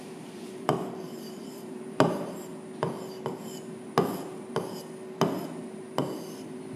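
Stylus tapping and scratching on the glass screen of an interactive touchscreen whiteboard during handwriting: about eight short, sharp taps at uneven intervals, each with a brief scrape.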